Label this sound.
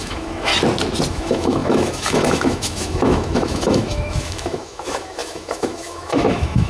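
air filter housing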